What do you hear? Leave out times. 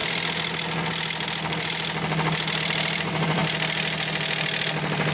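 Kia Sedona van's V6 engine idling, a steady hum with fast, light ticking over it. The mechanic puts the noise down to the timing chain slapping a broken plastic chain guide when there is too little oil pressure at the tensioner.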